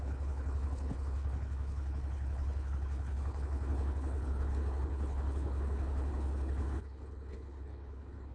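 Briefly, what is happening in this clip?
John Deere farm tractor's engine running at idle, a steady low drone.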